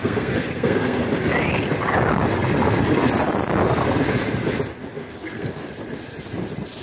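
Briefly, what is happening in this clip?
Heavy freight train of loaded open gondola wagons rolling past at speed, a continuous rumble and clatter of wheels over the rails.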